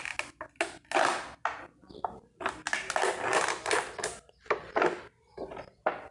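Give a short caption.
Clear plastic sheet being peeled off the top of a stingless-bee hive box, crackling and snapping in an irregular run of sharp crinkles as it tears free of the propolis the bees have sealed it down with.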